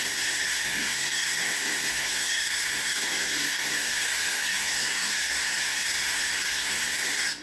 Sound effects > Objects / House appliances
A cordless drill driver starting, running and stopping.